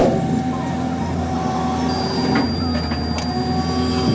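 Diesel engine of a PC200 hydraulic excavator running steadily, heard from inside the cab as it digs, with one sharp knock just after the start and a thin, steady high tone in the second half.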